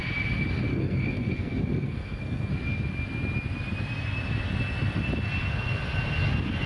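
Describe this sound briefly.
Airliner engines running loud.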